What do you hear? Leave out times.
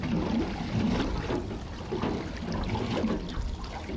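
Wind on the microphone and water noise aboard a small fishing boat out on the sea: an uneven low rumble and wash.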